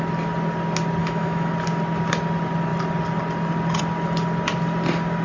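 Snyder's Butter Snaps pretzels crunching and their snack bag crinkling as they are eaten: scattered, irregular sharp crackles, about nine in all, over a steady low hum.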